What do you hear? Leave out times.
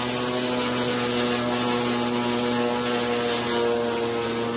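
Engine on a horse-drawn forecart driving a New Holland 717 forage harvester, running steadily under load as it chops corn and blows the chopped silage into a wagon.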